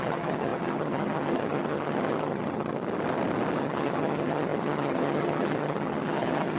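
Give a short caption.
Helicopter in flight heard from on board: a loud, steady rush of engine and rotor noise mixed with wind buffeting the microphone.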